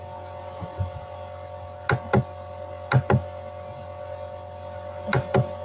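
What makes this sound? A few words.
clicks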